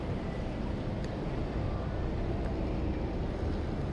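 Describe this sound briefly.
Steady, low rumble of city street noise.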